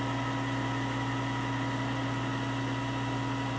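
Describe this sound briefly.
Steady electrical hum with a faint constant high whine and hiss from a powered-up 1991 Hansvedt DS-2 CNC wire EDM.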